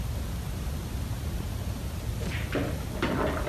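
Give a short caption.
Wind buffeting a phone microphone outdoors: a loud, steady rumble and hiss.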